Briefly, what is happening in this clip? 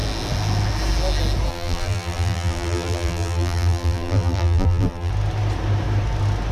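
Twin outboard motors running steadily under way, a constant low drone mixed with wind and water rushing past the hull.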